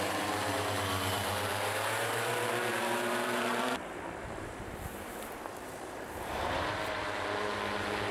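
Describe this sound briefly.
Paramotor engine and propeller running at high power as it flies close overhead.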